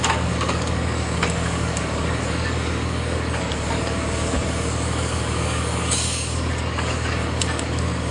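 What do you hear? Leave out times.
Grapple truck's diesel engine running steadily as the Serco 8500 loader's hydraulics work the boom and grapple.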